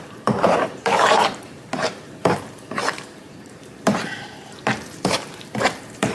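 A metal spoon stirring a wet breadcrumb-and-chicken dressing mixture in a baking pan: repeated sharp clinks of the spoon against the pan, with soft scraping of the mixture between them.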